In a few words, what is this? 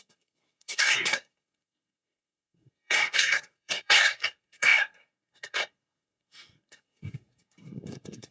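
dustpan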